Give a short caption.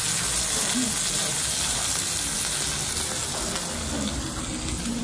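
Oyster omelette sizzling on a hot cast-iron serving plate: a steady crackling hiss.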